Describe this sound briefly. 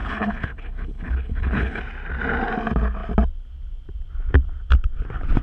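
Noise aboard a fishing boat at sea.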